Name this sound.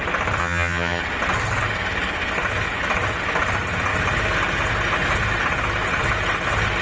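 engine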